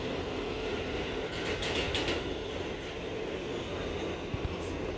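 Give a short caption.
New York City Subway R211T car running through the tunnel, heard from inside the car as a steady rumble and rattle.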